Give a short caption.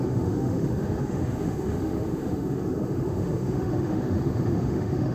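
Brass hand torch, converted from a butane-canister fitting to run off a hose from a 3 kg LPG cylinder, burning with a low, steady rushing sound of gas and flame.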